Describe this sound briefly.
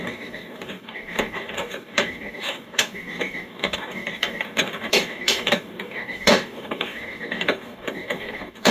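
Irregular clicks and taps of hands working on the power door lock wiring inside an open car door.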